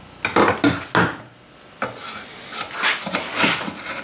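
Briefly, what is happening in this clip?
Wood-carving gouge scooping out the bowl of a wooden spoon.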